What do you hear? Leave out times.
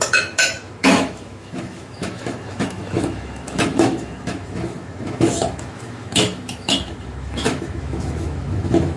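A metal spoon clinking and scraping against a steel pressure cooker and pot while cooked mung dal is emptied into the payasam.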